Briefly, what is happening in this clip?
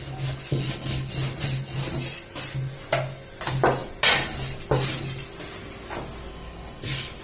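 Long, thin wooden rolling pin rolling dough out on a floured tabletop: a continuous run of small clicks and knocks as the pin rolls back and forth and taps the table.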